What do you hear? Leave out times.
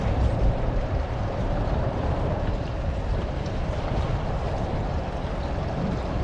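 Motorboat engine running steadily under way, a continuous low rumble with water and hull noise.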